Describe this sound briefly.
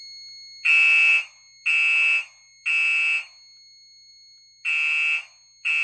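Gentex fire alarm horn strobes sounding the temporal-3 evacuation code.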